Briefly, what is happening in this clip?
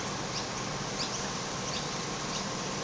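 A steady outdoor hiss with frequent short, high-pitched chirps scattered irregularly throughout, each dropping slightly in pitch.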